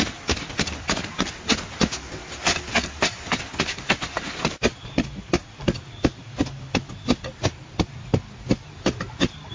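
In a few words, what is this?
hoe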